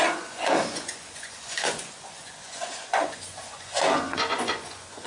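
Clicks and light knocks of multimeter test leads and battery-maintainer alligator clips being handled at a riding mower's battery terminals, about six sharp taps with the loudest about four seconds in.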